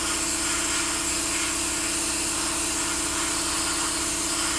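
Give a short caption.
Pressure-pot sandblaster nozzle hissing steadily as fine abrasive is blasted against the louvers of a 1936 Ford truck hood.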